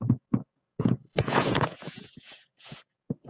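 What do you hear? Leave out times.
Rustling, scraping and clicking as over-ear headphones are pulled on over a cap and adjusted, in three bunches of handling noise.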